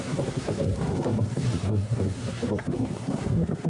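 Rustling, rumbling noise on an open microphone, like wind or handling noise, with no clear words.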